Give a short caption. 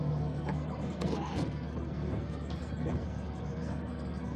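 Small boat's motor running steadily at low speed.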